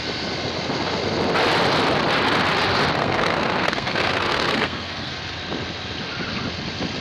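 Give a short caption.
Wind buffeting the phone's microphone while riding a motorcycle, with the motorcycle running underneath.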